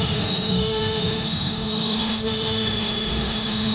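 CNC router spindle running with a steady whine as its bit carves a relief into an MDF panel.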